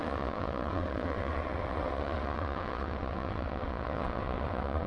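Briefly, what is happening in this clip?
Airbus A330-300 twin jet engines at takeoff thrust during the takeoff roll.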